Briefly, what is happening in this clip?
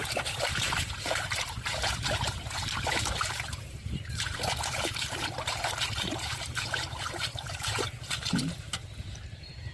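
Hands splashing, sloshing and churning in shallow muddy water while groping for fish, with irregular small splashes and trickling and dripping as water runs off the hands.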